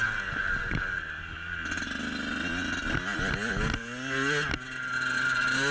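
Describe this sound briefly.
Motocross bike engine being ridden hard on a dirt track, its revs climbing and dropping again and again as the rider accelerates and backs off, with scattered knocks and clatter from the bike over the rough ground.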